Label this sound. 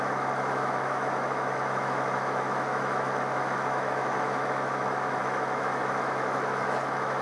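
lathe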